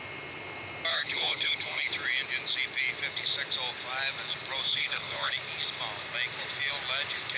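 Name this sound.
diesel locomotive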